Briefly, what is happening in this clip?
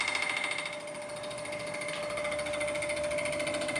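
Vertical milling machine running a large face-milling cutter across the cast-iron deck of a 1927 Chevy engine block, decking it flat.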